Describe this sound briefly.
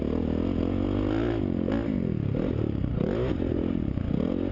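Honda CRF450 dirt bike's single-cylinder four-stroke engine being ridden hard, revving up and falling back again and again through the gears.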